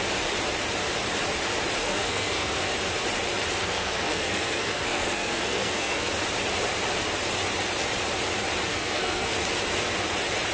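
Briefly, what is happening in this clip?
Heavy rain falling steadily on paving and leaves: a dense, even hiss with no breaks.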